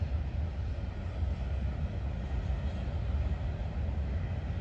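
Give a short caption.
Freight train passing, led by its diesel locomotives.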